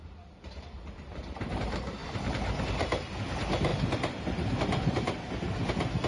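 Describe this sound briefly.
Five-car JR Shikoku 8000 series limited-express electric train passing close by at speed.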